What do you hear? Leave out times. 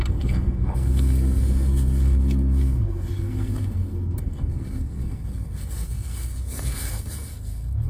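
Car engine and road noise heard from inside the cabin while driving.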